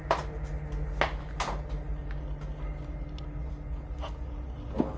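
Footsteps and a few sharp knocks as people walk through a concrete bunker corridor, over a steady low rumble.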